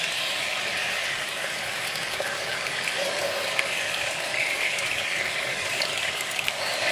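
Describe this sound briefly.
Water cascading down a small tiered waterfall over rock ledges: a steady splashing rush without a deep rumble.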